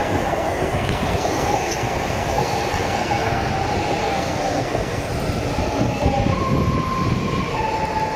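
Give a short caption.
EG2Tv Ivolga electric multiple-unit trains running past at speed: a steady rush of wheels with clickety-clack over the rail joints.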